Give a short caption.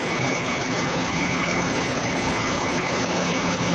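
Kaohsiung MRT high-capacity metro train standing at the platform with its steady equipment and air-conditioning hum.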